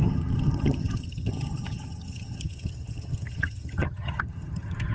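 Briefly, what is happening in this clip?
Muffled underwater audio from a freediver's camera.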